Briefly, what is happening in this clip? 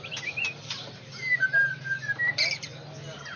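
Several caged songbirds chirping and singing.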